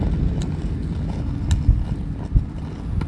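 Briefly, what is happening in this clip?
Wind buffeting the microphone, an uneven low rumble, with a few faint ticks.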